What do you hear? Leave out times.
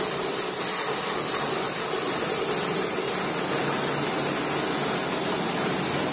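Tolsen FX Force 79540 710-watt reciprocating saw running at steady speed as its blade cuts through a wooden board, a steady high whine over dense cutting noise.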